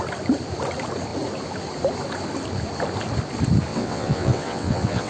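Small sea waves lapping and sloshing against rocks and pebbles at the water's edge, with scattered small clicks and a few soft low thumps.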